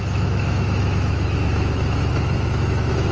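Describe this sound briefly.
Diesel locomotive engine running with a deep, steady drone as a ballast train pulls out, with the rumble of wheels and wagons on the rails.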